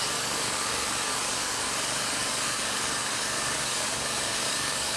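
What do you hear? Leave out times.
TimberKing B-20 portable bandsaw mill running steadily, its engine-driven band blade sawing along a walnut log.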